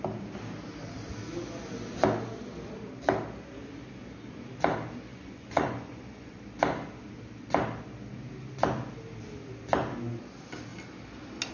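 Chef's knife slicing a peeled white vegetable into rounds, the blade knocking on a plastic cutting board about once a second, roughly ten chops.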